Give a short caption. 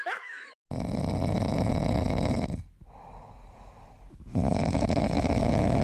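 Cat snoring in its sleep.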